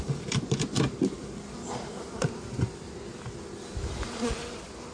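Honey bees buzzing around an opened hive, with several sharp knocks and taps from the wooden and metal hive parts being handled in the first three seconds.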